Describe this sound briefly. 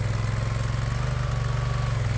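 Boxer 427 mini skid steer's Kohler 27 hp Command Pro V-twin engine running steadily, its hum dipping briefly a few times as the machine works. A faint wavering high whine runs above the engine.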